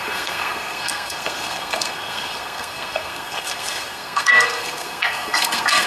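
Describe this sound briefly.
Metallic clicks and clinks of pliers and a handbrake cable against a rear brake caliper.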